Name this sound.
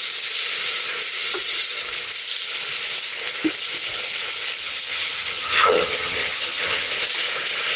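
sizzling food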